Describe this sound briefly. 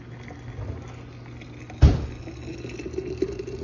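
Hot drink poured in a steady stream from a stainless steel pot into a thermos flask, the pitch of the pour rising slowly as the flask fills.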